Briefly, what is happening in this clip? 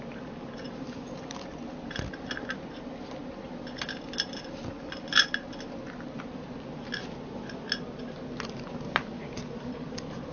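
Cats eating from bowls: chewing and crunching food, with scattered small clicks and a few ringing clinks against the bowl.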